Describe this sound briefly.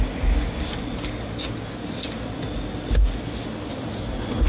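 Hands handling a cardboard trading-card hobby box and its foil-wrapped packs.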